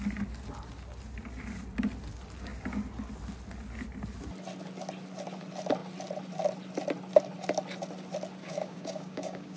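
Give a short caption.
Chopped noni leaves and brown sugar being mixed by hand in a large jar: soft rustling and crackling of the leaves with small irregular clicks.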